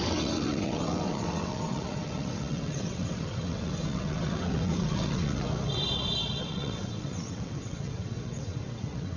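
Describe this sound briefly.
Motor traffic going by.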